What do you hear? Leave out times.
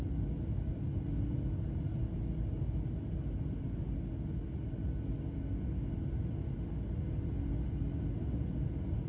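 Jet airliner cabin noise on approach: a steady rumble of the engines and airflow past the fuselage, with a few steady hum tones running through it.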